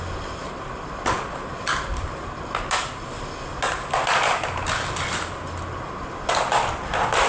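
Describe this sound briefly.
Plastic toy guns clicking and clacking as a toddler handles them: irregular sharp clicks, some in quick clusters.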